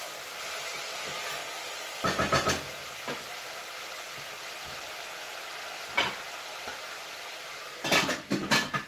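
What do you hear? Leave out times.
Pots, lids and utensils clinking and knocking now and then over a steady hiss.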